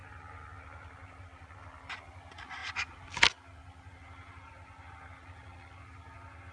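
Paramotor engines running with a steady drone. A few knocks come between about two and three and a half seconds in, the last a sharp thump that is the loudest sound.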